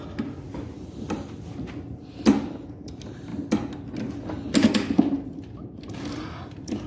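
Irregular clicks and knocks of a bolt being worked through the mower's metal handle tubes and a plastic tightening knob being fitted onto it.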